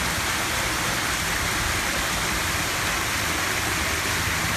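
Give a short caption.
Water falling in several thin streams from a sculpted rock fountain and splashing into the pool below: a steady splashing hiss.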